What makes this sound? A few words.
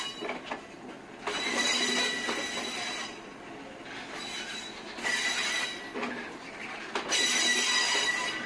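train wheels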